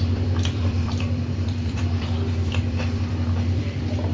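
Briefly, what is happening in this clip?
Soft wet squishes and small clicks of fingers tearing a masala dosa and mixing rice with sambar on a steel plate, over a steady low hum.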